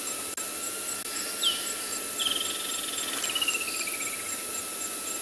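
Insects chirring steadily, with a bird calling over them: a short falling note about one and a half seconds in, then a fast trill that slides down in pitch for about a second and a half.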